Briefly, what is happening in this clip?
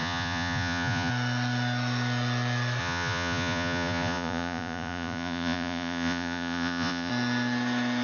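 Backpack leaf blower engine running steadily at a constant speed.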